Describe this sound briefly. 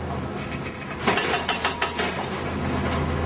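Diesel hydraulic excavator running steadily while it breaks apart a reinforced concrete bunker, with three bursts of crunching, cracking concrete and falling rubble.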